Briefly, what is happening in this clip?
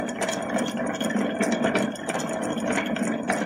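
Hand-cranked zaguri reel running.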